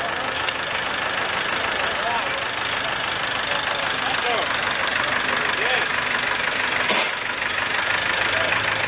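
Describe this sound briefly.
Busy crowd chatter mixed with tractor engines running at idle.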